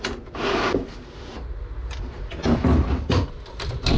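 Handling of a hard plastic tool case and an angle grinder on a wooden workbench: the case's latches clicking open and the grinder being lifted out and set down, a string of sharp clacks and knocks with a short scraping rustle early on. The loudest knocks come a little under three seconds in.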